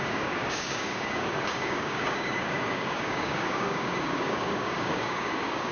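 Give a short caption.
Steady din of an automotive body-shop line, with welding robots and body fixtures running.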